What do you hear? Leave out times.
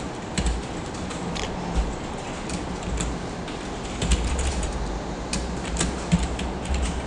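Typing on a computer keyboard: irregular runs of key clicks with short pauses between them, over a low steady hum.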